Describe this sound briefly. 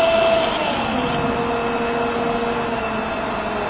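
Permanent-magnet DC motor on a PWM speed controller whining as its speed is set by hand.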